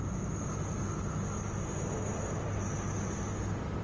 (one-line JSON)
{"title": "duisburg-ruhrort - bahnhof ruhrort", "date": "2010-05-20 23:01:00", "description": "bahnhof duisburg-ruhrort", "latitude": "51.46", "longitude": "6.74", "altitude": "32", "timezone": "Europe/Berlin"}